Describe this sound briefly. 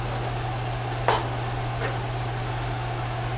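Steady low hum and hiss of a gas wok burner on a low flame and the kitchen's ventilation.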